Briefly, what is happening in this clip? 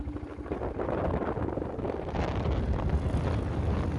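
ATV engine running under way across sand, with heavy wind buffeting the microphone.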